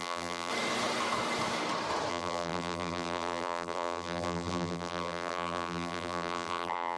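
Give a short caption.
Automatic PDQ Tandem RiteTouch car wash at work: large rotating wraparound brushes scrubbing the car amid spraying water, over a steady machine hum with a faint whine.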